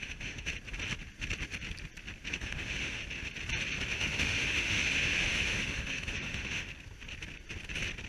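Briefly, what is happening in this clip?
Gale-force wind, about 38 knots gusting to 45, blowing across a sailboat's deck: heavy wind buffeting on the microphone under a high rushing hiss that swells and eases with the gusts, with breaking seas washing alongside.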